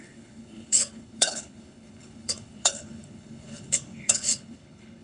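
Metal spatula scraping and knocking against a wok and a stainless steel bowl while fried pieces are pushed out of the wok, about seven sharp metal clinks spread between a half and four and a half seconds in.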